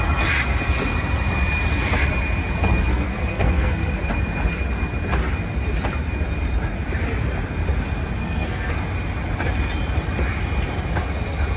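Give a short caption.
Steam-hauled passenger train of ex-Commonwealth Railways NM-class locomotive and timber carriages rolling past.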